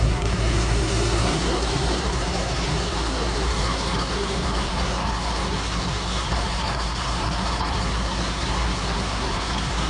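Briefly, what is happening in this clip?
Massey Ferguson 35's petrol/TVO engine running steadily, heard close up from the seat.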